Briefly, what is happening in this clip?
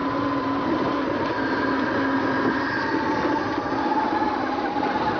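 Electric bike motor whining under way on a dirt trail.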